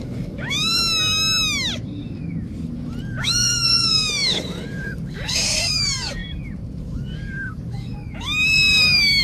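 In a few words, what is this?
kitten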